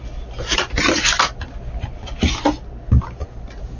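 Cardboard trading-card box being handled and opened: a few short scraping, rustling noises and a dull knock a little after three seconds in.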